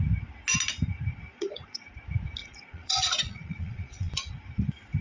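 Steel ladle clinking against a steel pot twice, about half a second in and again about two and a half seconds in, while colostrum is poured into milk and stirred. Soft low thuds of handling between the clinks.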